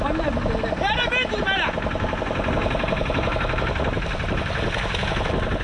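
A boat engine running steadily at idle, a low rumble with a fast even pulse. A man's voice calls out briefly about a second in.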